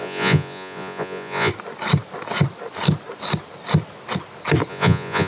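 Kitchen knife dicing a red onion on a cutting board: a steady run of quick knife strokes, about two a second, each ending in a tap on the board, with a short pause about half a second in.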